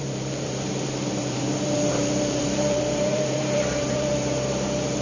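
Sumitomo S265 excavator's diesel engine running steadily under load as the boom lifts the bucket out of the trench, with a steady hydraulic whine joining about two seconds in.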